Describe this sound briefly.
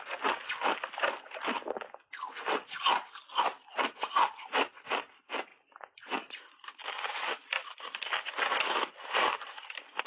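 Block ice coated in matcha and milk powder being bitten and chewed right at a lapel microphone: dense, rapid, sharp cracking crunches, broken by a few brief pauses.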